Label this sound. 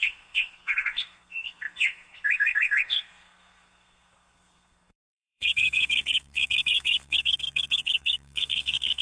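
bird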